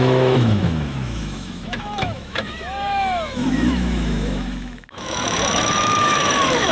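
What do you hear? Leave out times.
Off-road trial buggy's engine revving hard in repeated bursts, its pitch climbing and dropping again and again as it drives through dirt mounds, with scattered knocks.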